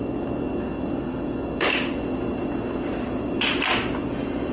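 Sharp little plastic clicks, one about two seconds in and a quick pair near the end, as a hook tool works at the locking tab of an upside-down electrical connector under a C8 Corvette's center console. A faint steady hum sits underneath.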